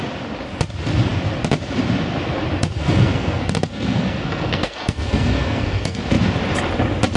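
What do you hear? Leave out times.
Aerial firework shells bursting in quick, continuous succession: a dense barrage of sharp bangs over a steady rumble.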